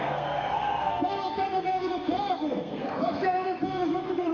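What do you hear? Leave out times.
A man giving a speech into a handheld microphone, his voice amplified over a public-address loudspeaker, talking continuously.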